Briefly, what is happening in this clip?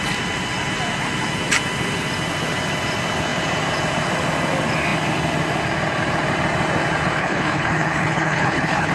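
Fire truck engine idling, a steady drone that grows gradually louder.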